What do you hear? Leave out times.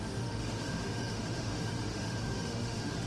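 A 1.5-ton Nordyne central air conditioner condensing unit running: its Copeland reciprocating compressor gives a steady hum under the rush of the condenser fan, with a thin high tone heard over most of it.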